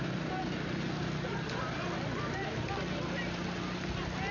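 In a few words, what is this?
voices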